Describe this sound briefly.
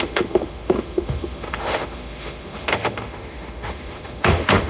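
A plastic lead dresser striking code 4 lead sheet, folding and dressing a welt over the edge of a bench.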